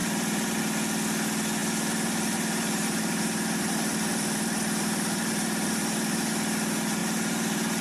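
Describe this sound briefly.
Freshly rebuilt Daimler-Benz OM442LA twin-turbo V8 diesel running on its first start after a complete rebuild, idling steadily.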